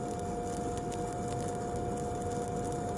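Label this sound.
welding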